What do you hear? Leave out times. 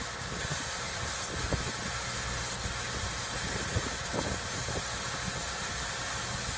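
Oxy-fuel cutting torch on a track-mounted pipe beveler hissing steadily as it cuts a bevel into a steel pipe end, with a few short crackles and a low, steady engine hum underneath.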